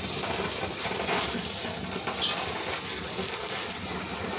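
Havan fire burning in a small fire pit: a faint, steady sizzling hiss with scattered small crackles.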